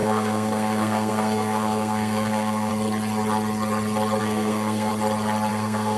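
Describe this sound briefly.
Steady droning hum, two deep tones held unchanged with a band of fainter higher tones above them.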